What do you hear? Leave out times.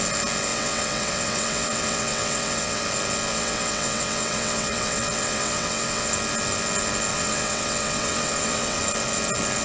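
Ultrasonic tank running: water in a plastic container driven by an ultrasonic transducer gives off a steady hum and hiss made of many fixed tones, the audible side of the ultrasound agitating and cavitating the water.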